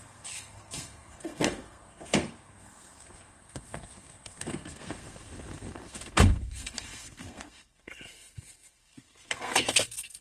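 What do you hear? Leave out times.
Someone getting into a Nissan SUV: a few knocks.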